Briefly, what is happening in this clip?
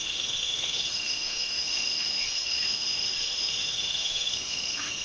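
Night-time insect chorus trilling steadily in repeating high pulses.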